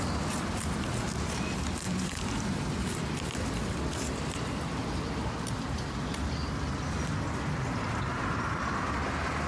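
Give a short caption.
Outdoor ambience with a steady low rumble.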